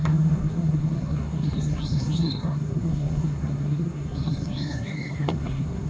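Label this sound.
birdsong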